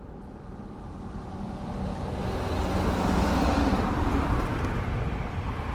Soundscapes > Nature
A recording of a train and cars passing by.
recording, Field, residential, train, car, ambience